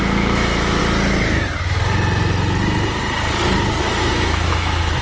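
Motorcycle engine running under way, heard from the rider's seat; its note drops about one and a half seconds in, then runs steadily.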